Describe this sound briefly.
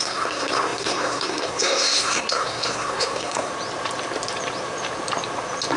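A person eating mapo tofu.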